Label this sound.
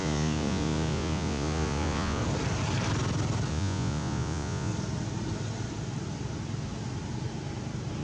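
vehicle engine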